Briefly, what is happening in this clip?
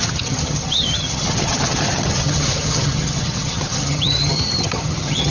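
Young ringneck dove squabs (puter blorok) flapping their wings while they beg at a hand-held feed bundle.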